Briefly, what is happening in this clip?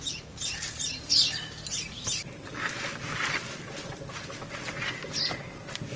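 Fresh moringa leaves being stripped from their stalks by hand: a run of short, crisp rustles and snaps.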